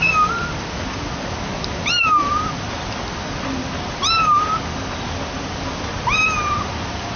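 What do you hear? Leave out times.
A young animal mewing.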